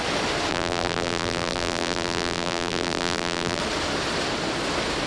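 Steady, even rushing noise of wind and sea heard at sea, with no distinct events.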